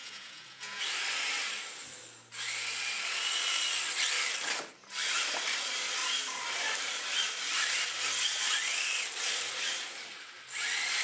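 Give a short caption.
Electric motors of two radio-controlled touring cars whining at high revs, easing off and spinning up again several times as the cars are drifted, with tyres scrubbing on pavement. The motors are 20-turn brushed motors driving Tamiya TT-01E chassis.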